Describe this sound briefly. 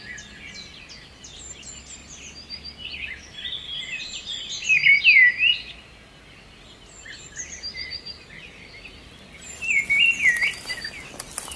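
Birdsong.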